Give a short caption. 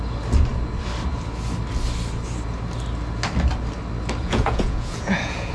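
Bumps, knocks and scrapes of a pickup's sliding rear window in its rubber seal being shifted against the opening of a fiberglass camper shell.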